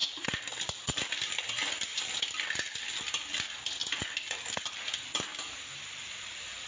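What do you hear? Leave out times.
Clams in their shells being stir-fried in a wok.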